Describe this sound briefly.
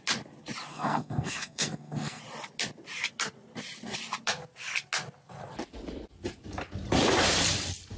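Rubber squeegee pushing soapy water and foam across a wet rug: a series of short, wet scraping strokes.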